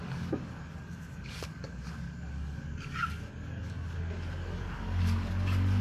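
A steady low motor drone, like a vehicle engine running, swelling louder about five seconds in. A few light clicks and scrapes of cats eating from plastic trays sound over it.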